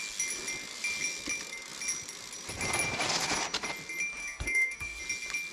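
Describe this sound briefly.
Mountain bike disc brakes squealing in short, high-pitched, steady-pitched bursts that switch on and off as the brakes are dragged down a rocky descent, over tyre and trail rumble.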